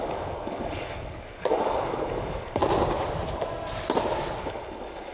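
Soft tennis serve and rally: rackets strike the rubber ball about four times, sharp pops a second or so apart, each ringing briefly under the court's roof.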